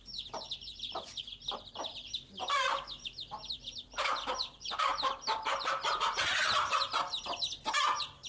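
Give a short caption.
A mother hen clucking over and over, breaking into louder squawking bursts several times, over the continuous high peeping of her chicks: alarm calls at a cobra threatening the brood.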